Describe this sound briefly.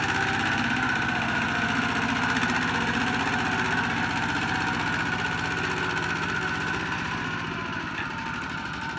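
Kubota two-wheel walk-behind tractor's single-cylinder diesel engine running steadily while it pulls a trailer through mud.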